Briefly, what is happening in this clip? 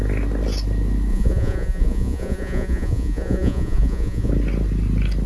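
Domestic tabby kitten purring steadily while it eats.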